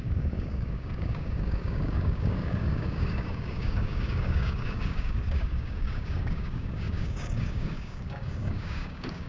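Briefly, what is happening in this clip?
Heavy truck running.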